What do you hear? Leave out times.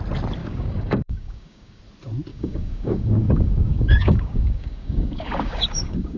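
Oars of a small rowboat pulling and dipping through the water in uneven strokes, with splashes and drips, over wind rumble on the microphone.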